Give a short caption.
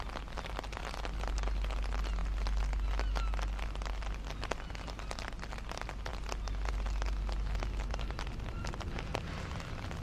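Wind buffeting the microphone as a low rumble that swells and eases, over a steady patter of rain.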